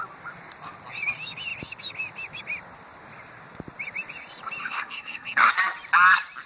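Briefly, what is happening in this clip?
Greylag geese honking close by, in short repeated calls.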